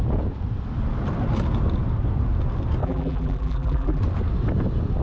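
Heavy wind buffeting on the microphone of a moving 72 V 5000 W QS-motor electric motorcycle, over a steady low rumble of the ride.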